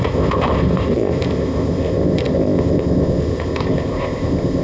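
Steady low rumble of wind on the microphone and water around a small boat, with a few sharp splashes in the first second as a hooked dogfish thrashes at the surface.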